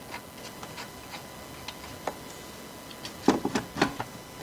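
Hand tools working on an alternator's mounting bolt: a few light metal clicks, then a cluster of louder metal clunks and knocks from about three and a half seconds in as the alternator is worked free of its bracket.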